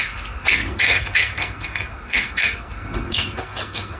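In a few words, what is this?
tomato seeding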